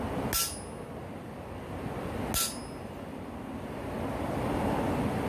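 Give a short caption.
Hammer blows on a handled top tool held against a red-hot rail spike on the anvil.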